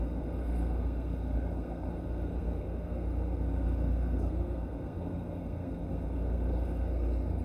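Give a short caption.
Small metal parts of an Evva 3KS lock cylinder being handled: a few faint ticks as fingers work the brass plug and its sliders.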